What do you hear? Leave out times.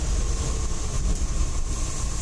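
Intercity sleeper/seater coach's diesel engine and tyres droning steadily, heard from inside the front cabin while the bus is under way, with a deep rumble and a faint steady whine through it.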